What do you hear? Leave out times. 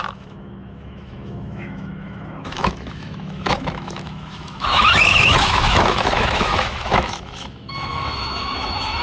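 Hosim RC truck's electric motor and gears whining, the pitch rising and falling with the throttle, over a rumble of tyres and chassis, heard from a camera mounted on the truck.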